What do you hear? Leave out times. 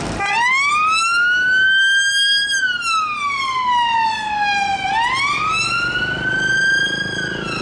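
Street traffic noise.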